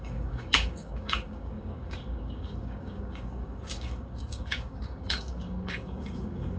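Cooked king prawn being peeled by hand: the shell cracking and snapping in a scatter of sharp clicks, the loudest two about a second and a half and a second in, with soft squishing of the flesh.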